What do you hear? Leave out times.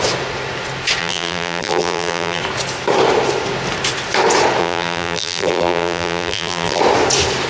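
Tennis balls struck by rackets and bouncing on an indoor hard court.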